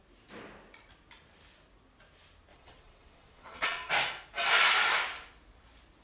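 Broom bristles sweeping litter across a concrete floor: a faint swish early, then near the end two short strokes followed by a longer, louder scrape.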